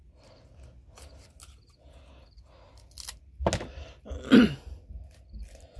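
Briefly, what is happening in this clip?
Crackling and snapping clicks of a fresh lemongrass stalk being creased and folded by hand, its fibres tearing, to shape it into a squirrel call.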